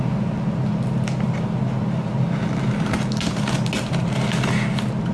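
Hands handling a cardboard shipping box as it is being opened: scattered short scrapes and taps on the cardboard over a steady low hum.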